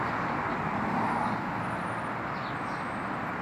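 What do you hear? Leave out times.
Steady hiss of road traffic from a nearby city street, an even wash of noise without distinct events.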